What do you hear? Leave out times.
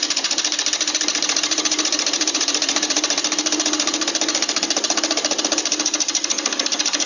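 Wooden bowl blank spinning on a Delta wood lathe while a hand-held turning tool cuts into it: a loud, fast, regular rattling scrape.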